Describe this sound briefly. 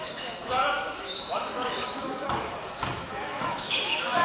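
Basketball game play on a hardwood gym floor: sneakers squeaking in short high squeals and the ball bouncing, with players' voices, echoing in a large gym.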